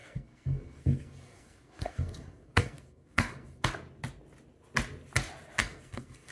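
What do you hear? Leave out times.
Slime being squeezed and worked in the hands, making irregular sticky clicks and pops, with a couple of longer, softer hissing stretches in between.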